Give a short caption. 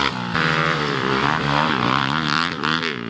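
2021 Honda CRF110F pit bike's small four-stroke single-cylinder engine revving up and down as it is ridden around a dirt track, its pitch climbing and dropping over and over.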